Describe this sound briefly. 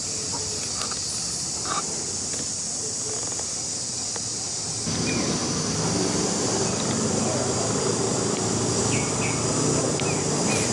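A steady, high-pitched insect chorus.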